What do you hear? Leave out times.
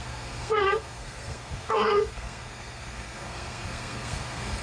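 Newborn puppies giving short, high-pitched squeaking cries while nursing, about eight of them in the first three quarters, the last one the longest and loudest.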